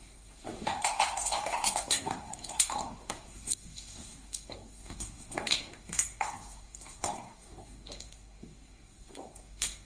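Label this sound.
dice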